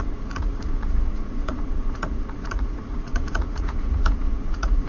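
A stylus tapping and clicking on a pen tablet during handwriting: light, irregular clicks, several a second.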